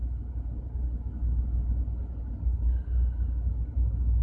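A steady low rumble of background machinery noise, with a faint brief tone about three seconds in.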